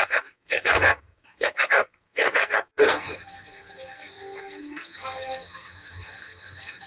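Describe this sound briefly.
Kitchen knife chopping fresh coriander leaves on a plastic cutting board.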